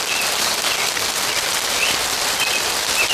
Soundscapes > Nature
Light rain falls at the edge of a meadow surrounded by forest. Morning birds call, robins, sparrows, varied thrush, ruffed grouse and others.
wet, birds, weather, field-recording